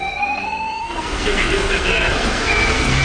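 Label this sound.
fire alarm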